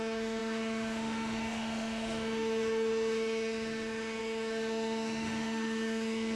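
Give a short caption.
A hydraulic waste paper baler running: a steady hum and whine from its electric motor and hydraulic pump.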